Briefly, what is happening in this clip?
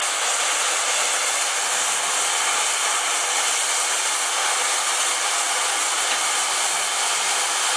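Steam locomotive's safety valves blowing off: a loud, steady hiss of escaping steam that does not let up, the sign of the boiler at full working pressure.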